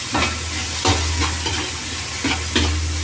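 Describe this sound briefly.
Boiled chicken pieces frying with garlic and onion in a metal wok: a steady soft sizzle under irregular sharp clicks and scrapes of a metal ladle stirring against the pan.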